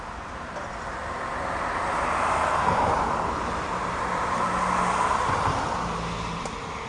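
A car passing on the road: tyre and engine noise swells over a couple of seconds, stays up through the middle, and fades away again.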